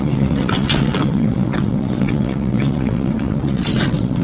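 A person chewing a mouthful of birria taco, with soft crunches and wet mouth clicks that cluster about a second in and again near the end, over a steady low hum.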